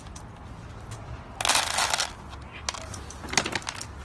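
Dry cat kibble being handled and poured out for treat toys: a short rattling rustle about one and a half seconds in, followed by a few scattered light clicks.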